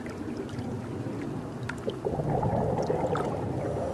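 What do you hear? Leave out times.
Underwater-style water ambience.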